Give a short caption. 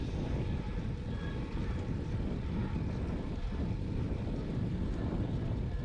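Steady wind rush on the microphone with tyre rumble from a bicycle riding along a paved path.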